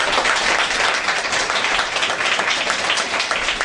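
Audience applauding: many hands clapping densely, easing a little toward the end.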